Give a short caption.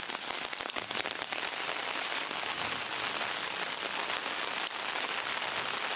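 Heavy rain pouring down steadily, a dense, even patter of drops hitting surfaces.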